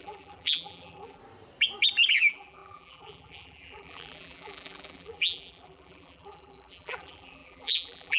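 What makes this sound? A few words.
bulbul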